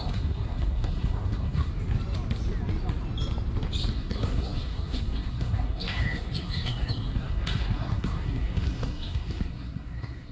大安森林公園, 大安區 Taipei City - Next to the basketball court
Next to the basketball court, in the park